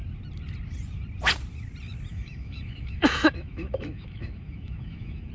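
Steady low wind rumble on the microphone, with faint bird calls and two brief sharp sounds about one and a half and three and a half seconds in.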